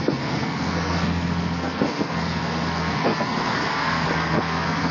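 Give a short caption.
Audi S5's exhaust purring low and steady at cruise, mixed with tyre and road noise as heard from inside a closely following car.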